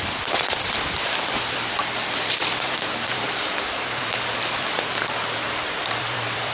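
Footsteps on dry leaf litter and twigs: irregular crackles and snaps, the loudest a little under half a second in, over a steady hiss and low hum.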